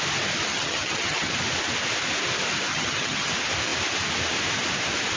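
Green beans and carrots stir-frying in a wok, making a steady sizzling hiss.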